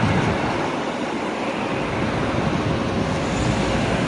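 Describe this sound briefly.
City street traffic at an intersection: cars driving past in a steady, continuous wash of engine and tyre noise.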